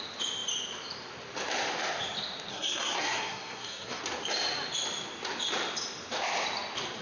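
Squash rally: the ball striking rackets and the court walls about every one to two seconds, each hit echoing in the enclosed court, with short high squeaks of shoes on the wooden floor between shots.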